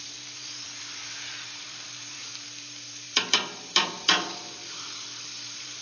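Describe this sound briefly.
Hot dogs and beef patties sizzling steadily on a Blackstone flat-top griddle.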